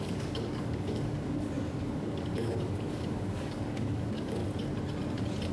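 Chaotic double pendulum swinging and spinning on its pivot bearings, a steady mechanical running noise, with one sharp knock about two and a half seconds in.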